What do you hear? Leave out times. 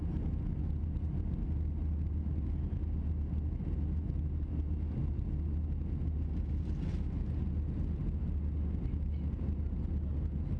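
Steady low rumble of an Airbus A320-200 in its climb after takeoff, heard inside the cabin: engine and airflow noise.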